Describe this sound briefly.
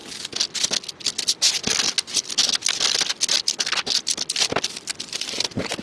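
Parcel-packing handling noise: bubble wrap rustling and crinkling, with many small irregular clicks and taps as items go into a cardboard mailer box and its lid is folded shut.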